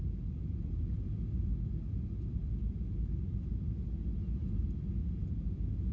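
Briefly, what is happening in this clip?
Steady low rumble of engine and airflow noise heard inside the cabin of a Ryanair Boeing 737-800 (737-8AS) descending on final approach to land.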